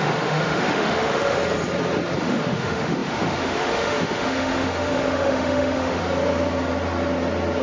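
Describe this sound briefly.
KiHa 40 diesel railcar pulling out and passing close by. Its engine runs steadily.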